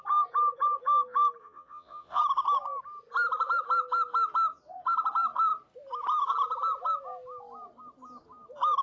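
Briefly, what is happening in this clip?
Zebra doves (Indonesian local perkutut) cooing in repeated rapid, rolling phrases of falling notes, the calls overlapping almost without a break.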